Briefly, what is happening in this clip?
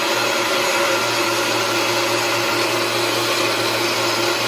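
Countertop blender running steadily with an even whirring hum, blending a liquid mix of condensed milk, evaporated milk and lime juice.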